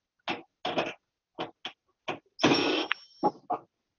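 Cordless drill-driver run in short pulses of the trigger on the screws of the range's lower front panel: about seven brief bursts, with one longer run with a steady whine about three seconds in.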